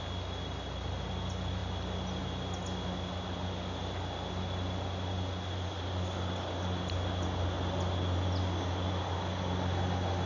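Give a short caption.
Rainforest ambience.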